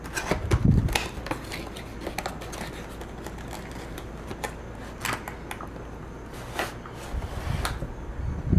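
Clear plastic blister pack and cardboard model-train box being handled as the blister tray is slid out of the box: irregular clicks, crackles and rustles, in small clusters.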